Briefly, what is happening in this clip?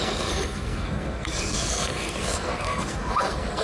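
A 1:16-scale 4WD RC truck driving over dirt.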